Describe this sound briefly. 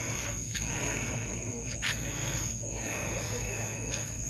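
Night insects calling outdoors.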